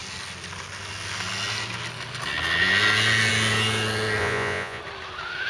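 Motor scooter engine running past close by, picking up revs about halfway through, loudest for a couple of seconds and then dropping away. Near the end a rising high whine, the RC truggy's electric brushless motor speeding up.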